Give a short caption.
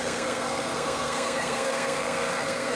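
Corded electric hair clippers running with a steady buzz as they are worked over the scalp, shaving the head down to stubble.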